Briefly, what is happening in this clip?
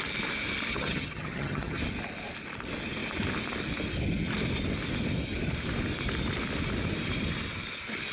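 Mountain bike riding fast down a dirt singletrack: a steady rush of wind on the camera microphone, with tyre and drivetrain noise and frequent small knocks and rattles from the bike going over bumps.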